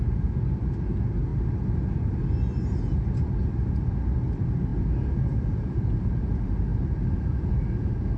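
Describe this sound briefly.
Steady cabin noise inside a Boeing airliner on descent: a low, even rumble of engines and airflow, with a faint steady high tone above it.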